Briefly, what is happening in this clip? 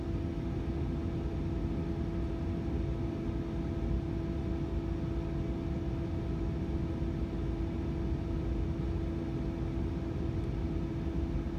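Cabin noise inside an Airbus A321 on descent: the steady rumble of engines and rushing air with a constant engine hum.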